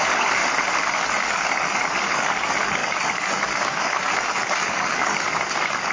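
Large crowd of students applauding steadily in an old archival recording of an open-air speech, easing off slightly toward the end.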